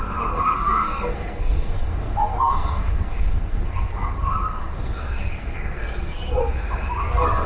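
Birds calling in open farmland: scattered short calls over a steady low rumble.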